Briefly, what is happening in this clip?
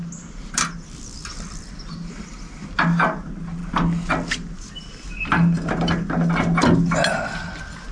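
Scattered metal clanks and knocks from tractor implement pins and mounting parts being pulled and worked into line.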